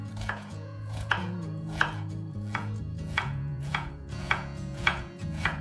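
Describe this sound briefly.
Kitchen knife chopping an onion on a wooden cutting board.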